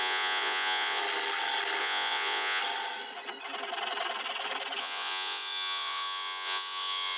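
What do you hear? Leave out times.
Woodworking tool noise in stages.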